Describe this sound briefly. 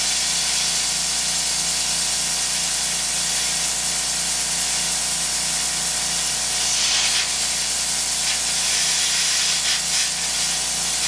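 Steady hiss of an air blast aimed at the cutter while a CNC mill cuts a pin hole through a steel AR-15 gas block and barrel. The hiss swells briefly a few times.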